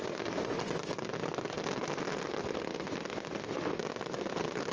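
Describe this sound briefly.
Aerial fireworks display: a dense, continuous barrage of shell bursts.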